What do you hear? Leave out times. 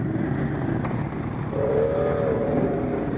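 Motorcycle engine running at low speed and idling in slow group traffic, heard from the rider's own bike.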